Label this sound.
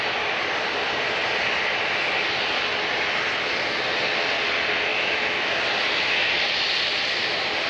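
airliner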